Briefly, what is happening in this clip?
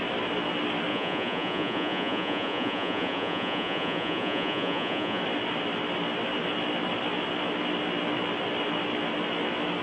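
Steady hiss of an open Soyuz air-to-ground radio channel between transmissions, with a steady low hum under it.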